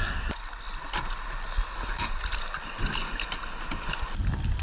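Wind buffeting the microphone over the sea around a kayak, with a few sharp clicks and knocks of gear being handled on the hull, the strongest about two seconds in. The low wind rumble grows near the end.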